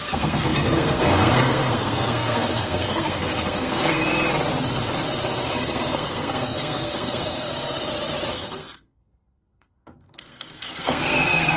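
Electric drill running under load as its bit bores out a plug weld in rusty tailgate sheet steel. It stops briefly about nine seconds in, then starts again about a second later and keeps cutting.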